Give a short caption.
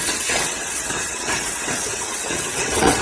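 Dishes and metal pots clattering in a kitchen sink while being washed.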